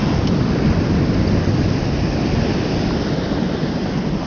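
Surf washing up a sandy beach, steady, with wind buffeting the microphone.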